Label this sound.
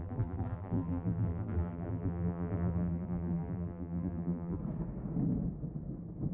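thunder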